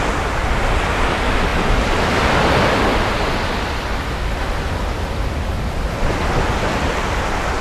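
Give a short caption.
North Sea surf breaking on a sandy beach.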